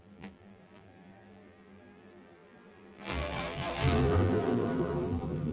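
Nissan RB25DET turbocharged straight-six in a 240SX cranked over on the starter after a few clicks, catching about three seconds in and running steadily for about three seconds. This is its first start after the engine swap.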